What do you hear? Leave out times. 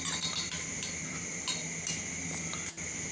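A metal spoon clinking and scraping against stainless-steel bowls in quick, light taps as chopped onion and tomato are scraped into a thin batter. A steady high-pitched tone runs underneath.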